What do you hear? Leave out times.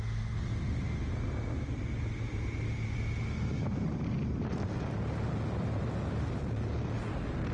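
Cessna 182's piston engine and propeller droning steadily, with wind rushing in through the open jump door.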